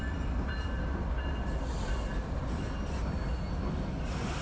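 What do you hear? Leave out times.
CN diesel freight locomotives and their train approaching and passing close by, a heavy rumble that grows louder.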